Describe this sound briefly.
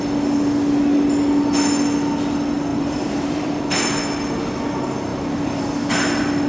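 Industrial machinery running: a steady hum.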